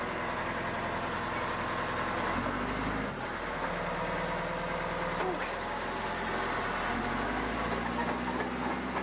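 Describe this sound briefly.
Caterpillar 3304 four-cylinder diesel engine of a D4H-LGP crawler dozer running steadily.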